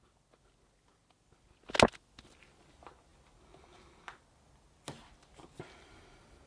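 Handling noise at a countertop: one sharp knock about one and a half seconds in, then a few quieter clicks and taps as gloved hands work tape along the counter edge.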